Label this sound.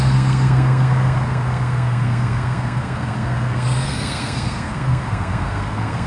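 car engine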